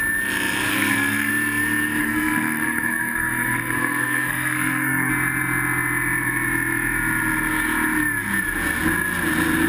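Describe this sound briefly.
Porsche Spec Boxster's flat-six engine heard from inside the race car's cabin, under hard racing load. The revs climb and drop again and again.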